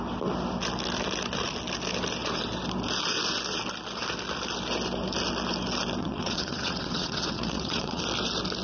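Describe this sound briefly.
Plastic packaging crinkling and rustling as it is handled and unwrapped, in quick irregular crackles.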